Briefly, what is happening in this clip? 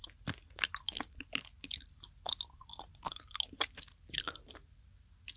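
Close-up mouth sounds of soft, fudgy planet chocolate being chewed and rolled around the mouth right at the microphone.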